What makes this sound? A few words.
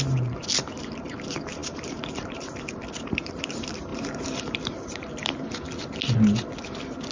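cat licking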